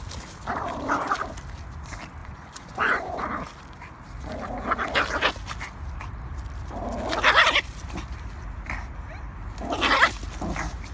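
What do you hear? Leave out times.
Yorkshire terrier making a string of strange, short vocal noises as it bites and tugs at a stick.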